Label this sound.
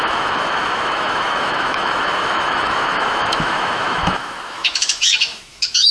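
siskin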